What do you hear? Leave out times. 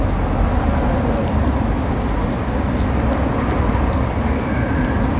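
A cat eating wet food close by, with faint clicks of chewing and licking, over a steady low rumble of traffic.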